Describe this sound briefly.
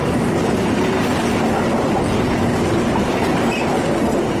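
Fully loaded intermodal freight wagons carrying semi-trailers rolling past close by: a loud, steady rumble and rattle of steel wheels on the rails.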